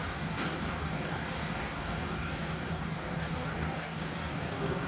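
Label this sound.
compact track loader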